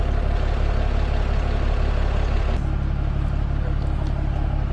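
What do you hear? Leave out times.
Diesel truck engine idling steadily, a low even hum.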